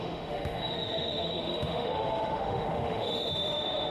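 Volleyball bounced a few times on a hard indoor court floor, over the chatter of a crowd in a large hall. A steady high whistle tone sounds twice, about a second each.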